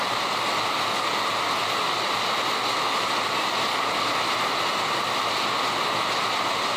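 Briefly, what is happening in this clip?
Heavy rain falling steadily, a constant dense hiss.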